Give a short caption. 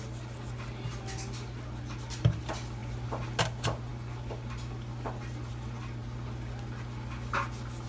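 A dull knife working at raw pig feet, cutting and scraping off excess skin: scattered small knocks and scrapes over a steady low hum.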